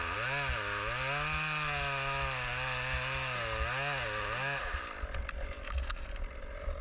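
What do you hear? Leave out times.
Chainsaw cutting through a large pine trunk.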